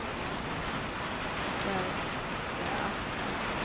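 Hurricane rain falling steadily on wet grass and pavement, an even hiss with no let-up.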